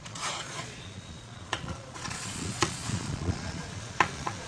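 Screwdriver turning out screws from an inverter air conditioner's outdoor-unit circuit board and heat sink: metal scraping and rubbing with a few sharp clicks.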